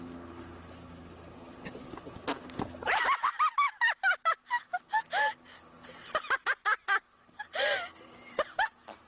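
Palomino horse breaking into a run and letting out a rapid string of loud farts, starting about two and a half seconds in and coming in runs of several short pitched blasts a second, with short pauses between runs.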